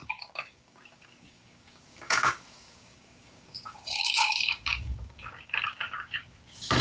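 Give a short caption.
Half-and-half and yogurt mixture pouring from a mixing bowl into small ceramic jars, a faint liquid pouring sound, with a couple of sharp knocks.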